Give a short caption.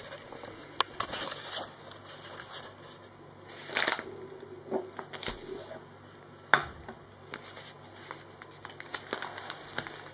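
Flour bag rustling and crinkling as it is handled, over many small clicks and a few sharp knocks.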